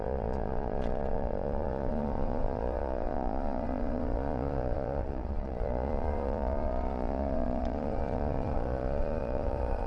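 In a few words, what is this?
car engine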